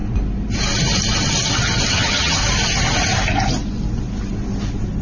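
A kitchen tap runs into the sink for about three seconds: water starts suddenly a little under a second in, runs steadily, then is shut off.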